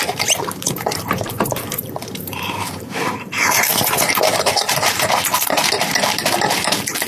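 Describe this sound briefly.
Close-miked eating sounds: wet chewing, smacking and slurping of food in a thick red sauce, in a dense crackly run.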